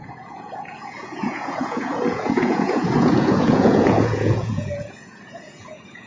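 Tour coach's diesel engine and tyres driving through a roundabout, a rushing noise that swells to a peak and fades about four and a half seconds in.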